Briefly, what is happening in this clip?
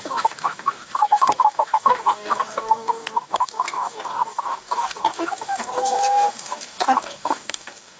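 Hens clucking while they feed.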